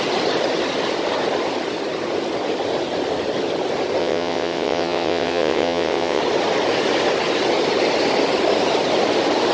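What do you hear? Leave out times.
Sea surf breaking and washing over a rocky beach: a continuous rushing that slowly swells and eases.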